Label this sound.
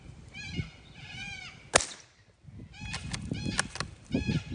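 rifle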